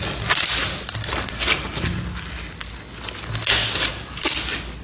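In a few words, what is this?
slime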